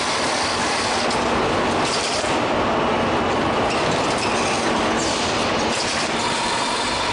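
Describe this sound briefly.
Automatic carton packaging line machinery running steadily, with conveyors and a carton sealer at work.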